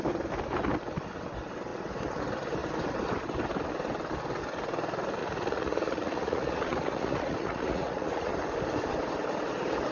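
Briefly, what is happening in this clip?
Helicopter flying overhead, its rotor and engine noise steady.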